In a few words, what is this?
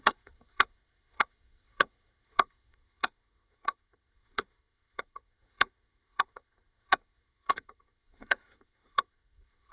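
wood knock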